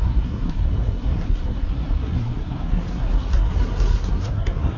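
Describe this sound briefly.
A car driving in city traffic, heard from inside the cabin: a steady low rumble of engine and tyres on the road.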